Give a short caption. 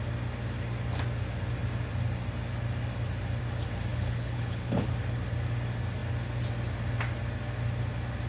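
A pot of chicken soup at a boil under a steady low hum.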